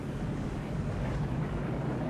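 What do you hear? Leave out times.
A loud, steady low rumble, vehicle-like.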